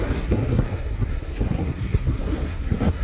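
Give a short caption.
Wind buffeting a GoPro's microphone as a mountain bike descends a dirt downhill trail at speed, with tyres rolling on dirt and scattered knocks and rattles as the bike hits bumps.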